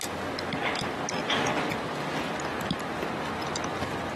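A dozen or so faint, irregular clicks from working at a computer, keys and mouse, over near-silent room tone; the clearest come just after the start and about three seconds in.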